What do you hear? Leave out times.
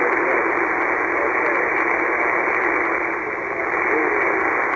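Single-sideband shortwave reception on 20 m through an Icom IC-746Pro: a steady rush of band static confined to the narrow voice passband, with a weak, barely readable ham operator's voice buried in the noise.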